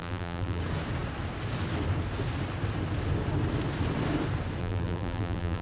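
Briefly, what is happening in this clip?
Typhoon wind buffeting a moving car, heard inside the cabin, over a steady low rumble of road and engine noise.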